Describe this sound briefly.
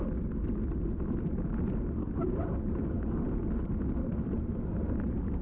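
Mountain bike descending a rough trail: steady, loud low wind rumble on the camera microphone with tyre noise and the rattle of the bike over the ground.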